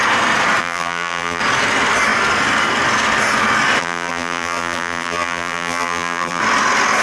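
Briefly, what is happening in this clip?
Lionel LionChief James O-gauge electric model locomotive running steadily around the track, its motor and wheels giving a steady whirring rumble.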